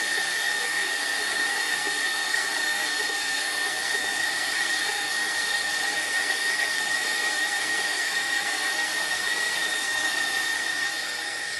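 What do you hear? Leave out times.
Electric stand mixer running steadily, its motor giving a constant high whine over a whirring hum.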